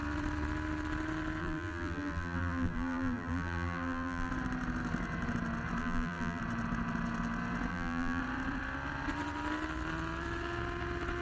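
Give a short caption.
Sport motorcycle engine at high revs heard from an onboard camera, with constant wind rush.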